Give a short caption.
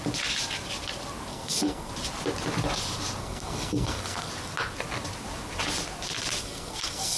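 Paper sewing pattern and cotton wax print fabric being handled and pinned together on a cutting mat: irregular paper rustles with light taps and clicks from pins and fingers.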